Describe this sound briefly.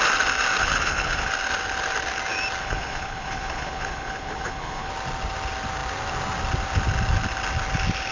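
A motor running steadily under a constant rush of air.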